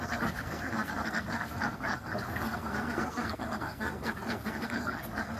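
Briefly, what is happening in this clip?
A flock of domestic ducks quacking continuously, many calls overlapping.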